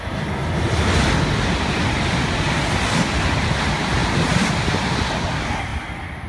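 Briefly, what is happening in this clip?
Hokuriku Shinkansen E7/W7-series high-speed train passing at speed close by.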